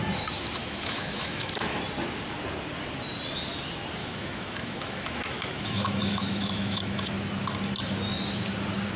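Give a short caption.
A few sharp clicks of a steel screwdriver tip touching the screws and metal bracket of a portable air compressor.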